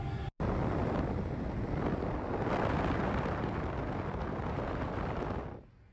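Steady rush of wind and road noise from a moving car, heavy in the low end and buffeting the microphone. It drops away suddenly near the end.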